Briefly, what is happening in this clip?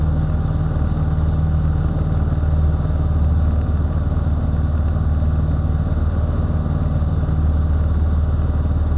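Mustang II light aircraft's piston engine and propeller running steadily at cruise power in flight, a constant low drone heard inside the cockpit.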